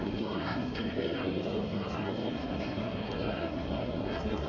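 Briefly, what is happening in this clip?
Ride noise heard inside an MRT train carriage as it pulls out of a station and runs on elevated track. Steady electric whine and hum from the train under a constant rumble of wheels on the rails.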